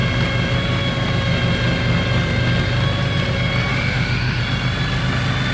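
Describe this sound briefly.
Engine of a tracked 2005 Argo 6x6 running steadily while the machine drives over snow, heard from on board, with a steady high whine over the engine note.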